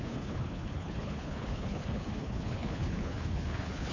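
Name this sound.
ocean surf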